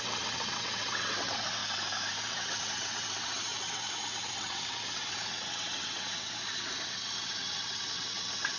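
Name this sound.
dishwasher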